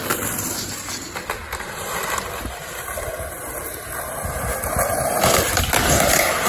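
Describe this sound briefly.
Skateboard wheels rolling on street asphalt, with sharp clacks of the board popping and landing.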